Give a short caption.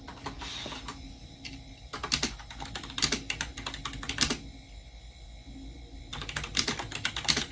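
Typing on a computer keyboard: quick runs of keystrokes in irregular clusters, broken by short pauses.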